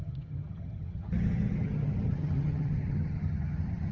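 Low outdoor rumble, then a little over a second in an abrupt switch to the steady drone of a motor vehicle engine running.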